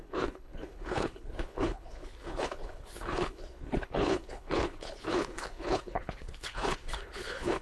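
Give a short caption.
Hard ice being bitten and chewed, with rapid, irregular crunches and cracks as chunks of frozen bar ice coated in matcha powder break between the teeth.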